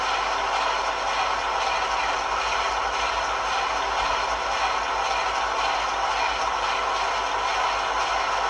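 Steady, fast mechanical clatter and whir at an even level throughout, with nothing low and heavy in it.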